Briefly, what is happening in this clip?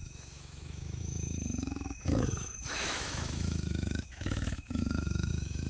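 Leopard calling: a series of low grunts.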